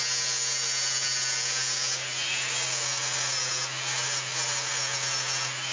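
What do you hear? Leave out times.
Angle grinder grinding a weld smooth on a steel part. Its high whine dips in pitch each time the disc is pressed into the metal and recovers as it eases off.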